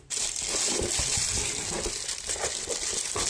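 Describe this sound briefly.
Plastic packaging wrap crinkling and rustling as parts of a new mixer grinder are handled and lifted out of their cardboard box.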